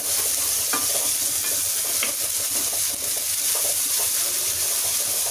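Chopped onions sizzling steadily in hot oil and butter in a metal kadhai, stirred with a wooden spatula, with a few light scrapes and taps of the spatula against the pan.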